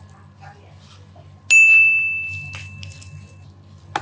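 A single bright bell-like ding about halfway through, one clear ringing tone that fades away over about two seconds.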